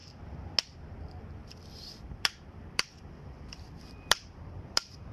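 Hammer tapping a concrete kerb stone, about six sharp taps at uneven intervals, bedding the kerb down level to the string line.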